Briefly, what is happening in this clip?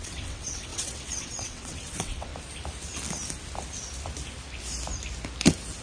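Near-quiet forest.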